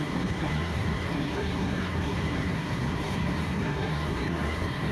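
A steady low engine drone, unbroken, with a faint constant high tone over it.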